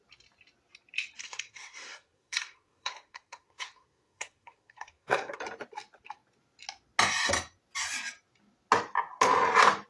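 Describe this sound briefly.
Plastic toy train parts handled and fitted back together on a hard tabletop.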